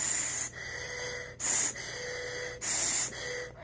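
Breathing through the mouthpiece of an asthma spacer (valved holding chamber): three loud, airy breaths about a second and a half apart, with softer breathing between them.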